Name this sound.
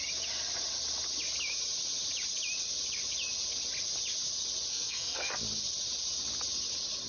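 insects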